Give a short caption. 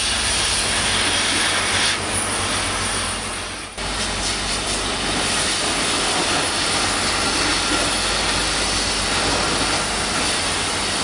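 Gas cutting torch hissing steadily as it burns through the metal lattice girders of a railway bridge, the noise dipping briefly a few times.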